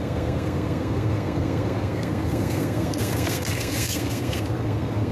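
Steady low background rumble with hiss, and a few short rustles about the middle.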